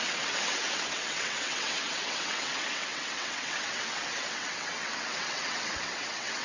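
Shallow river water running over stones, a steady, even rush.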